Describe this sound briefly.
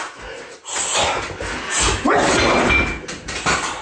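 Heavy punching bag on a free-standing steel stand being hit.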